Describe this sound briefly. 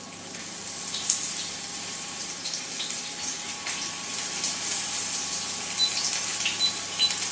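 Floured pieces of wild boar meat sizzling in hot lard in a frying pan, with many small crackles.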